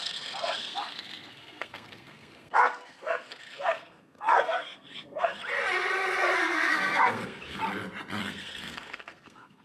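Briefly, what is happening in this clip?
Australian Shepherd barking over and over in short sharp barks at a Tyco remote-control car. The car's electric motor whirs in stretches between the barks.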